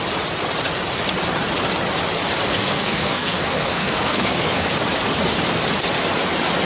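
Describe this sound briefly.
A steady, even hiss that sounds like rain, with a few faint ticks scattered through it.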